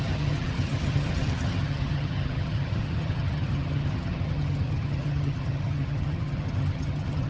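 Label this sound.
aircraft engine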